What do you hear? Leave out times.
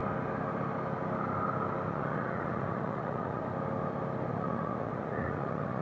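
Motorcycle engine running at low, steady revs while the bike rolls slowly in a queue of motorcycles.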